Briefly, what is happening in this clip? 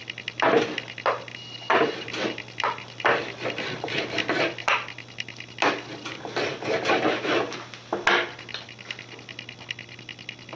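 Steady low rushing noise as a hot waxing iron is worked over the base of a cross-country ski.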